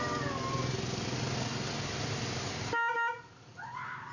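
A steady noisy rush with a low hum, which stops abruptly about three seconds in. An electric vehicle horn then gives one short toot, a steady single-pitched tone lasting under half a second.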